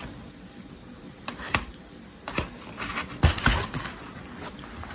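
A table knife working at a foil-baked trout's head, giving a few light clicks and taps against the fish and foil. The loudest cluster comes about three and a half seconds in.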